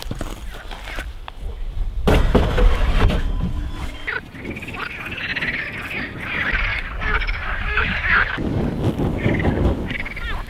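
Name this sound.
frog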